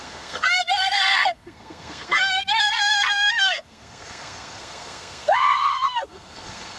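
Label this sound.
screaming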